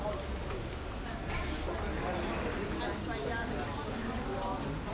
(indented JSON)
{
  "title": "Altstadt, Bremen, Deutschland - bremen, unter lieben frauen kirchhof, flower market",
  "date": "2012-06-13 14:45:00",
  "description": "At the small old cobble stone square during the regualar flower market. The sound of steps and conversations with the traders under small tents.\nsoundmap d - social ambiences and topographic field recordings",
  "latitude": "53.08",
  "longitude": "8.81",
  "altitude": "20",
  "timezone": "Europe/Berlin"
}